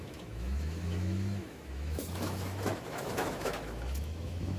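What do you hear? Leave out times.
John Deere 544K wheel loader's diesel engine revving up and down in repeated bursts as it works.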